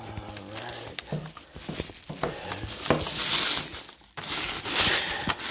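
Plastic packaging being crinkled and pulled off, in irregular rustles with small clicks, briefly dropping away about four seconds in and then coming back louder.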